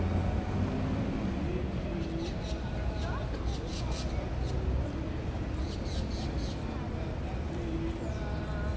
Sao Paulo, Praca da Sé